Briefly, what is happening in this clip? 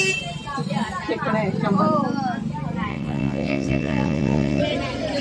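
Busy street-market background of people talking.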